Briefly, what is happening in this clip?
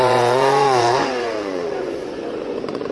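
Chainsaw running under load as it cuts felled tree trunks, its engine pitch rising and falling.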